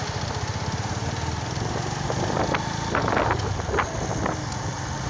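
Motorcycle engine running steadily on the move, with an even low pulsing throughout.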